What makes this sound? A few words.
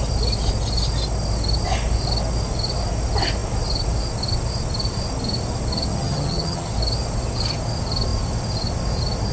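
insect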